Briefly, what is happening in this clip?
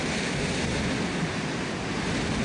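Blizzard wind gusting, with gusts buffeting the phone's microphone.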